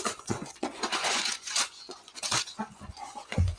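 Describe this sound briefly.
A cardboard shipping box being opened and crumpled brown kraft packing paper rustled and pulled out, with irregular crinkles and scrapes.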